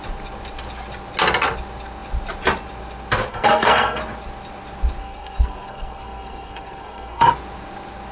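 A spoon knocking and scraping against a glass baking dish while stirring cooked egg noodles: a few scattered clicks and scrapes, with one sharp knock, the loudest, near the end.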